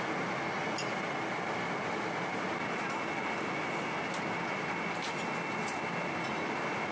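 Steady in-flight cabin noise of a Boeing 777-300ER airliner, an even rushing roar that holds at one level, with a faint high tone and a few light clinks scattered through it.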